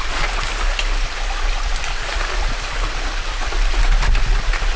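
Steady rush of flowing water, with a few scattered light clicks and a low rumble that swells briefly about four seconds in.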